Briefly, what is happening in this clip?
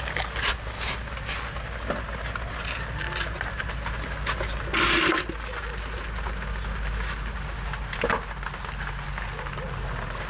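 A hand rummaging through a plastic basin of freshly caught shrimp and small crabs.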